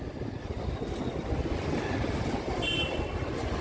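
Wind buffeting the microphone over a steady low rumble of street traffic while riding along a busy road. A short, high-pitched horn beep sounds about three seconds in.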